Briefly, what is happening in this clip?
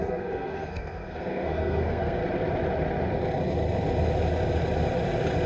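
Aerial cable-car cabin running along its cable: a steady mechanical hum with several held tones.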